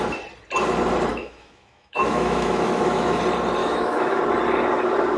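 Electric jet pump starting up once the air has been purged from its line, then running steadily and pressurizing the water line. Two short bursts come first, then a brief gap, before the pump settles into a continuous run about two seconds in.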